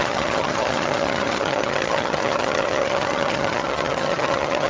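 VW air-cooled flat-four engine of a Meyers Manx-style dune buggy, cruising at a nearly steady speed. It gives a steady whine that dips slightly in pitch about four seconds in, over wind and road noise.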